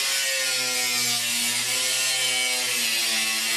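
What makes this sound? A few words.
angle grinder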